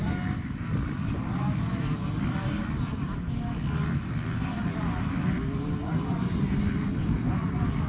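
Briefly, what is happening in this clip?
Several off-road racing motorcycles running out on the course, their engines heard together as a continuous mixed engine noise with rising and falling pitches, with spectators talking over it.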